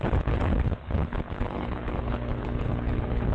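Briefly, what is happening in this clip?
Blade Nano QX micro quadcopter's brushed motors and propellers buzzing loudly as heard on board, a steady hum of evenly spaced tones over a noisy rush.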